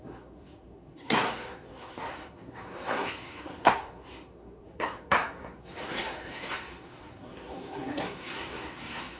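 Things being handled and set down: an irregular series of knocks, clatters and rustles, the sharpest knock about three and a half seconds in.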